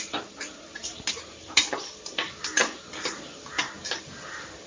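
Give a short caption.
Sliced onions sizzling in hot coconut oil in an aluminium pressure cooker while a steel spoon stirs them, scraping and clicking against the pot many times at an irregular pace over a steady frying hiss.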